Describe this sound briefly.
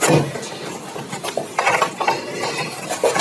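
Wooden parts of a sharpening jig handled and fitted together, with scattered knocks and clicks.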